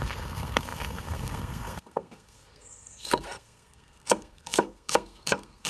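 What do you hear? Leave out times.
Kitchen knife chopping vegetables on an end-grain wooden cutting board.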